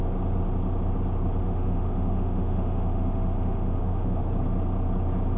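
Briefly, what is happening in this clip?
Güleryüz Cobra GD 272 city bus's diesel engine idling steadily.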